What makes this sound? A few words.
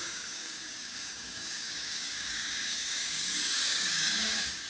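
hiss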